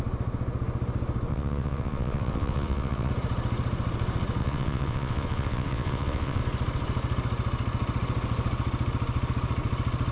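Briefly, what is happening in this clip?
Motorcycle engine running steadily under way, with road and wind noise.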